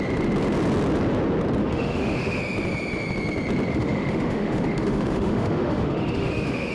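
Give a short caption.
Fireworks display going off in a dense, continuous barrage.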